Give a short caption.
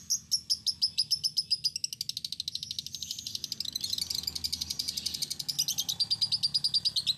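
Fischer's lovebird giving a few sharp single tick notes.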